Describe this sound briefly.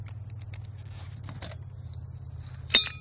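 Popcorn popping in a lidded metal pot over a campfire.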